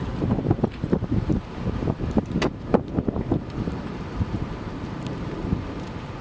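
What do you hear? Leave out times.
Storm wind buffeting the microphone over a steady hiss of rain.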